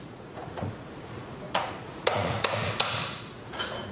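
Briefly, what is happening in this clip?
Hammer striking a hoop driver to drive the metal hoops down onto an oak barrel, sharp blows in quick runs of three to five with short pauses between.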